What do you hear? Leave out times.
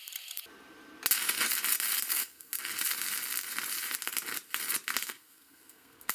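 A 7018 stick-welding electrode arcing at about 100 amps: harsh crackling hiss in several separate bursts, each cutting out abruptly and starting again. The rod is hard to start and keep lit.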